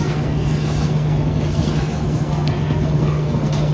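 Steady low hum of a supermarket's background machinery under a general noise wash, with a clear plastic produce bag crinkling briefly in the hands a couple of times.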